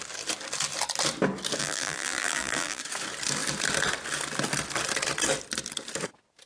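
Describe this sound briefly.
3D-printed plastic support material being snapped and torn off a printed part by gloved hands: dense crackling and snapping.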